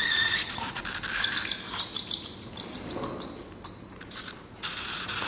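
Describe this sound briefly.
Cockatiel chicks giving hissy, raspy begging calls while being hand-fed formula from a syringe, in runs broken by short pauses: the feeding response of hungry chicks.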